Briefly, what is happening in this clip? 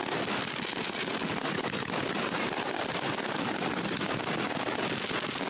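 Fireworks barrage: many shells and crackles going off at once, merging into one continuous loud rumble and crackle with no single bang standing out.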